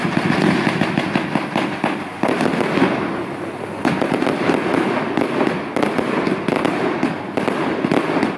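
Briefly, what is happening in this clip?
Fireworks display: a dense barrage of rapid bangs and crackling from shells rising and bursting.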